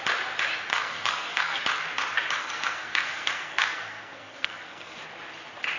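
Spectators clapping in an even rhythm, about three claps a second, after a point in a table tennis match, dying away about three and a half seconds in and starting again near the end.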